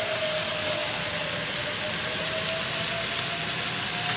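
Mixed vegetables sizzling steadily in oil in a steel wok, with a thin, steady whine running under the sizzle.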